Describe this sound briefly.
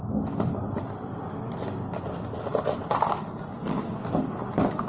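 Hands opening a small product box: a plastic cover and cardboard packaging rustling and scraping.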